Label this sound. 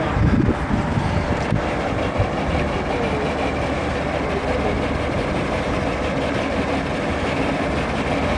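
truck engine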